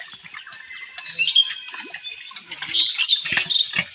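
Small birds chirping and twittering in quick, high calls, with a few short knocks near the end.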